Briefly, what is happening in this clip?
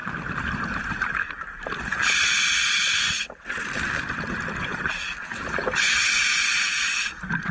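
A scuba diver breathing through a regulator underwater.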